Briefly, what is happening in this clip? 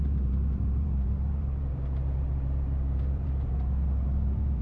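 John Deere 7710 tractor's six-cylinder diesel engine running, heard from inside the cab.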